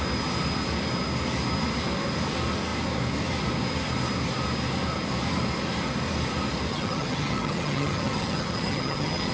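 Commercial drum coffee roaster running steadily mid-roast, drum turning and burner and exhaust fan going, with a 10-pound batch still green in the drying phase: a constant whir with a faint high whine.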